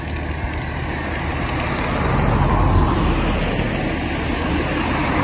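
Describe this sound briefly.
Road traffic passing.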